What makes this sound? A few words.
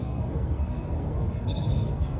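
bird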